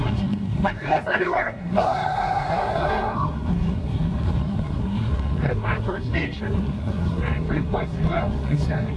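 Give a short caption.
Speedboat engine running in a steady low drone under a man's voice over a microphone.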